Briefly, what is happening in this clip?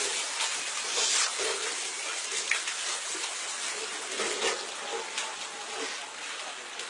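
Well water gushing and splashing unevenly as it is pumped.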